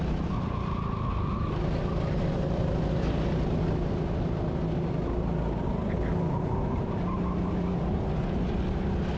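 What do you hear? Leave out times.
Racing engine running hard on a circuit for the whole stretch, its pitch rising and falling again and again as it accelerates and backs off, with tyre noise underneath.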